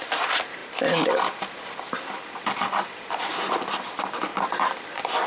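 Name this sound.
scissors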